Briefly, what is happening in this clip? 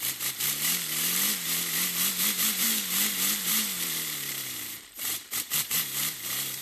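Paper radial four-cylinder compressed-air engine running on compressor air.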